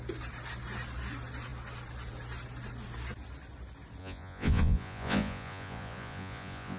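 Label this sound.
thump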